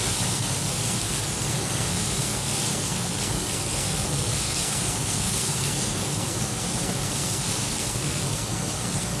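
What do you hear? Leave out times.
Beef cubes sizzling on a steel teppanyaki griddle, a steady hiss.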